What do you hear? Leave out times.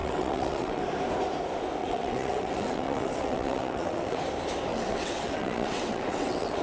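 Metrowagonmash-built metro car running at speed without stopping, heard from inside the carriage: a steady loud rumble of wheels and running gear, with a few faint clicks over the rails.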